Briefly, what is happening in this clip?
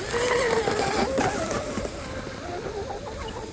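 Twin Leopard 4082 1600kv brushless motors of a 34-inch RC hydroplane whining at near full throttle, the pitch rising and falling as the boat laps the pond and turns.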